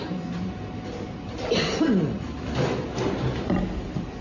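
Scattered handling and movement noise in a small room while instruments and cables are set up, with short vocal sounds and one sharp knock about three-quarters of the way through.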